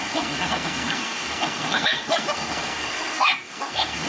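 Small white fluffy dog giving several short, high yips in the second half, over a steady background hiss.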